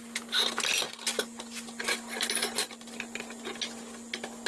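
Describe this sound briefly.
Restored forged bench vise being worked: its handle is turned and the movable jaw and slide are run out, giving irregular metallic clicks, clinks and knocks, with a steady low hum underneath.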